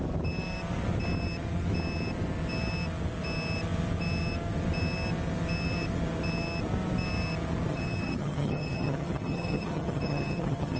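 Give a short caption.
DJI Phantom FC40 quadcopter's four electric motors and propellers buzzing in flight, heard from the onboard camera, their pitch wavering as the drone slows and descends. A faint, fast, even beeping and a steady high whine run underneath.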